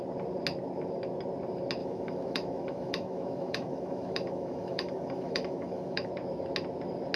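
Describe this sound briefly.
JET JMD-2S benchtop milling machine's table being traversed under a dial test indicator.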